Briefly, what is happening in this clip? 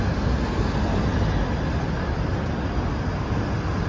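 City street ambience.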